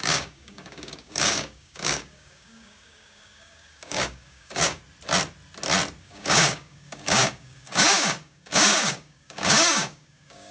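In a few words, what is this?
electric drill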